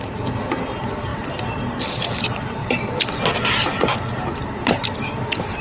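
Wet chewing sounds, then a metal spoon scraping and clinking against a metal cup of rice in a few short clicks, the sharpest clink just before five seconds in.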